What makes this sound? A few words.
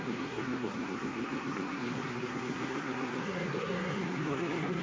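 car engine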